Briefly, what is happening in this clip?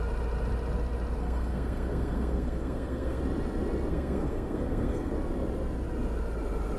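Motorcycle riding noise with wind rushing over the camera's microphone during a downhill ride.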